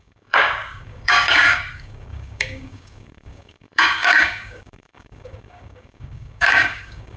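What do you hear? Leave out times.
Metal spoon clinking against the dishes as béchamel sauce is spooned out.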